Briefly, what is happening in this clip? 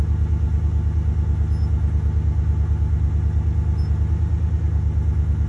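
2012 Chevy Silverado pickup engine idling steadily at about 700 rpm.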